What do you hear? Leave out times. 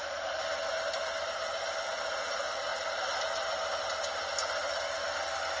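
Tractor-drawn super seeder working through paddy straw.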